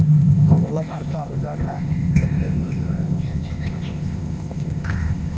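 A steady low mechanical hum, the loudest sound throughout, with brief voice-like calls at about a half to one and a half seconds in.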